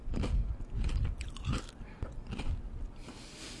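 Biting into and chewing a frozen coconut geladinho (Brazilian bagged ice pop) with a crunchy semisweet-chocolate shell: a series of close-up crunches, with a short hiss near the end.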